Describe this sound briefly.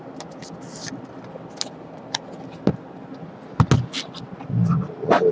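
Scattered light clicks and taps of trading cards and rigid plastic card holders being handled on a table.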